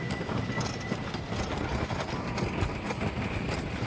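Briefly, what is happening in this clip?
Wooden roller coaster train running along its track at speed, a steady rumbling clatter of wheels on rails with wind rushing past.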